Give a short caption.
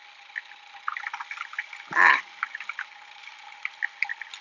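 Food processor running, its blade creaming butter and sugar.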